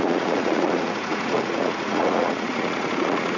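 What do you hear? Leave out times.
Vintage International tractor engine running under load while ploughing.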